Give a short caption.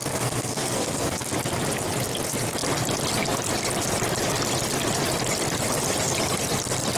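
A stream running over rocks: a steady rush of water flecked with many small splashes and trickles.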